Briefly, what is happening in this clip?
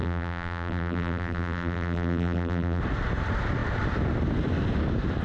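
Steady wind rushing over the microphone and tyre rumble on asphalt from a Kugoo G-Booster electric scooter riding along a road.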